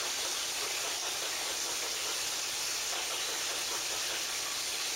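Steady background hiss with a few faint, short squirrel calls in it, the clearest about three seconds in.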